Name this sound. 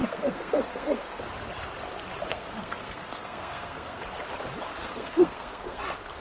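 stream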